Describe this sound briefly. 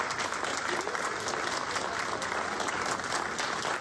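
Audience applauding steadily, with many hands clapping, as the valedictorian is welcomed.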